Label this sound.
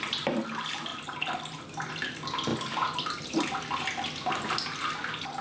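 watering can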